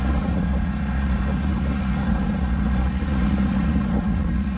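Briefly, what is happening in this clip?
Polaris Scrambler 1000 ATV's parallel-twin engine running steadily under way as the quad rides through mud and grass.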